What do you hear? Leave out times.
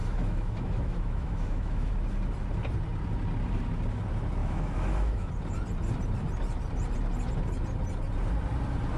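Unimog U 406 diesel engine running steadily under load as the truck drives along a gravel track, with a few short jolts or rattles.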